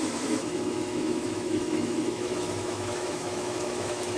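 Chicken and tomato pieces boiling in a lidded pot in the liquid the chicken has released: a steady bubbling with a low, even hum underneath.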